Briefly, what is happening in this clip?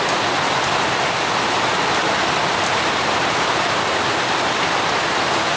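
Steady rain falling: an even hiss with a few faint, scattered drop ticks.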